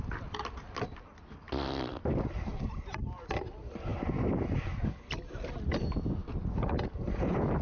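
Stunt scooter wheels rolling on a concrete skatepark with a steady low rumble, broken by several sharp clicks and knocks.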